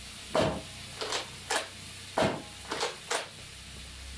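Nerf Rival Kronos XVIII-500 spring-powered blaster fired twice, each shot a sharp snap, with a few softer clacks after each as the slide is pulled back to prime for the next round.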